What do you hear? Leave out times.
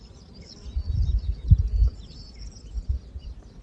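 Bees buzzing over a wildflower meadow, with many short high chirps throughout.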